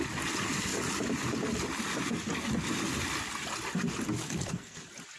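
Water splashing and churning as a large hooked tapah (wallago catfish) thrashes at the surface beside a small boat, with wind rumbling on the microphone. It quiets about a second before the end.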